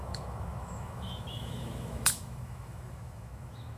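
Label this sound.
clicks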